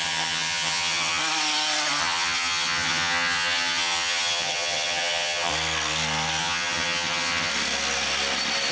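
50 cc two-stroke mini motocross engine revved in three bursts, its pitch climbing and falling each time, then settling to a lower steady buzz as the bike rides off.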